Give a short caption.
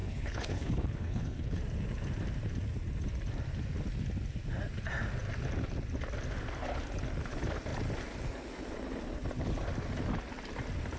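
Wind buffeting the microphone of a camera on a mountain bike descending a dirt trail at speed, over the steady rumble of tyres rolling on dirt and loose gravel. Frequent small knocks and rattles come from the bike over the rough ground.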